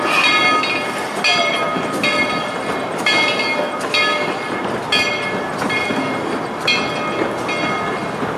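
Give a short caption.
Narrow-gauge steam train, 1917 Baldwin 4-6-0 No. 12 with its coaches, rolling past with a steady run of clicks and clatter from the wheels.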